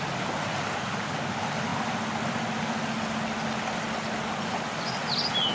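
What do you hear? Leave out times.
Steady wash of outdoor noise with three short bursts of high bird chirps.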